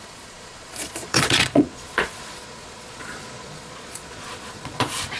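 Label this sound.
phone handling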